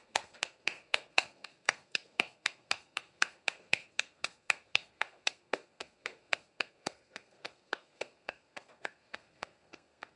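Hands patting a ball of corn masa flat into a tortilla by hand, a steady slapping about four times a second that stops about a second and a half before the end.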